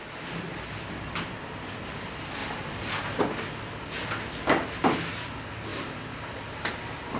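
Irregular knocks and clatter of kitchen work during food preparation, a dozen or so sharp taps over a steady background, the loudest two close together about five seconds in.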